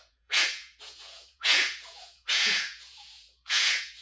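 A man's sharp, forceful breaths, four in a row about a second apart, each starting suddenly and tailing off. This is rapid fractional recovery breathing through the nose, a deliberate hyperventilation to clear carbon dioxide after a hard effort.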